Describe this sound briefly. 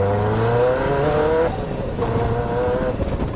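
Cosworth engine of a Fiesta off-road prototype driven hard, heard from inside the cockpit: revs climb in repeated rising sweeps, break off and drop back, with a couple of longer low-rev stretches before it pulls up again.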